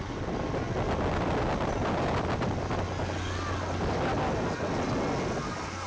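A carnival ride running: a loud, steady mechanical rush with a low hum underneath.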